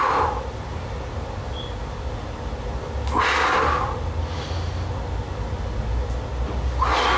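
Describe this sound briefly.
A man's forceful exhalations during push-ups.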